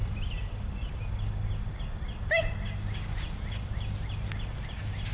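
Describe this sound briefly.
Outdoor background sound.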